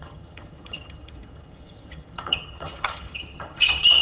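Table tennis ball clicking off the bats and the table in a quick serve-and-return exchange. Sharp pings come from about halfway through, the loudest near the end.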